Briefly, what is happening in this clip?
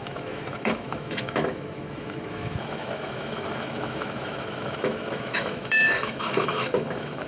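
Metal spoon stirring and scraping a thick, sticky raw-mango and jaggery mixture in a steel pot. Irregular clinks and scrapes of spoon on pot.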